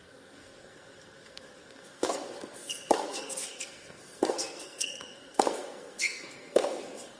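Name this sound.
tennis rally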